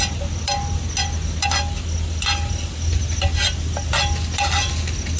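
Chopsticks tapping and scraping against a metal wok lid and wok, about two taps a second, each with a short metallic ring. Crickets chirp steadily behind, over a low steady hum.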